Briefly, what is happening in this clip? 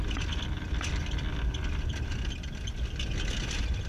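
Inside the cabin of a car driving on a rough gravel road: a steady engine and tyre rumble, with occasional knocks and rattles as the car goes over the uneven surface.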